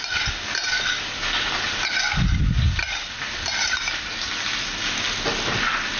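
Metal spoon clinking and scraping against a stainless steel saucepan as pasta is stirred and lifted, over a steady sizzle of food frying; a dull bump about two and a half seconds in.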